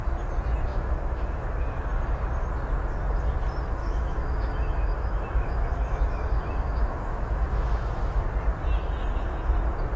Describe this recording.
Berlin Buch, morning ambience at nature reserve Moorlinse, S-Bahn trains passing by, (Sony PCM D50, DPA4060)